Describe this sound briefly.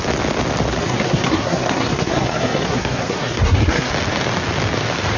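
Steady rain falling, mixed with the rush of muddy floodwater running in a stream.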